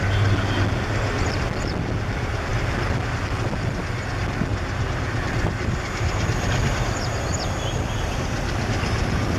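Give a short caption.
ALCo diesel locomotive running with its train, a steady low engine drone over the noise of wheels on the rails.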